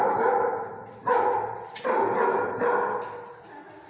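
A dog giving a run of drawn-out barks, each up to about a second long, trailing off near the end.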